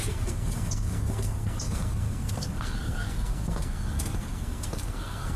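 Footsteps on paving and handling noise from a handheld camera while walking, scattered soft clicks over a low steady rumble.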